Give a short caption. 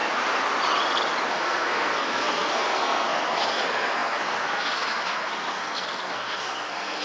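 Birds chirping: many short, high-pitched calls scattered over a steady rushing background noise.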